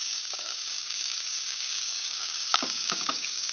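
Salmon fillets sizzling in hot oil in a pan while a spoon bastes them with the oil and thyme. A few sharp clinks of the spoon against the pan come about two and a half seconds in.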